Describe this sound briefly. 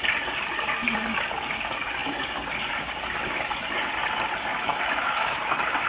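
Battered frog legs deep-frying in a pot of hot oil: a steady sizzling, crackling hiss, with a few light clicks of a fork and slotted spoon in the pot.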